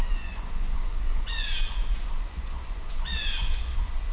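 A bird calls three times in short, harsh, falling notes, with a few brief high chirps between, over a steady low rumble.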